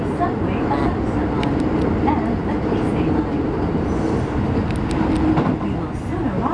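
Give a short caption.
Interior running noise of a Keisei 3000-series electric train at speed: a loud, steady rumble of wheels on rail and running gear, heard from inside the passenger car.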